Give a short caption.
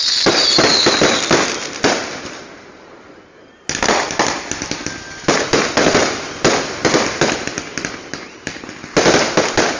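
Consumer fireworks fired from the ground close by: rapid runs of sharp bangs and pops as multi-shot cakes send shots skyward, broken by stretches of high hissing crackle.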